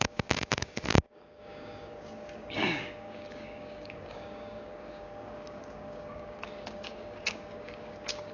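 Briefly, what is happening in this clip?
Close-up eating sounds of crisp fried fish.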